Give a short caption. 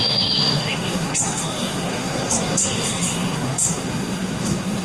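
Birdsong playing on a loop.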